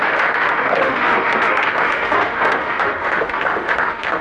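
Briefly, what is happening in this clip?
Audience applause.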